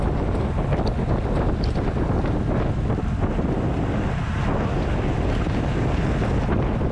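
Wind buffeting the microphone of a camera on a racing bicycle at race speed: a loud, steady, low rushing that covers everything else.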